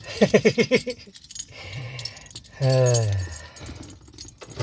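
A man laughing briefly, then a single falling vocal sound, with keys jangling.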